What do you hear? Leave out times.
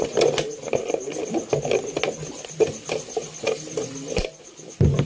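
Scissors cutting through a thin plastic Coke bottle: an irregular run of snips and crackles of the plastic.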